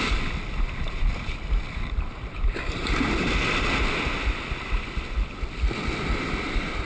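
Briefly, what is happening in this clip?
Small surf waves washing up the beach in a rush of foam.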